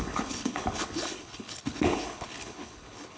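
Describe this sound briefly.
Hands handling a fabric-covered hard-shell binocular case against a cardboard box and foam insert: rubbing and scraping.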